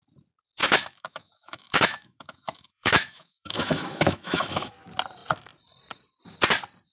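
Brad nailer firing nails into wooden boards: about six sharp shots, roughly a second apart. In the middle there is a pause filled with scraping and handling noise.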